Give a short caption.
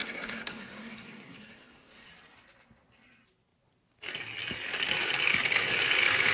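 Marbles rolling down a toy marble run's plastic spiral tracks, a steady rolling rattle that swells and fades in two long runs.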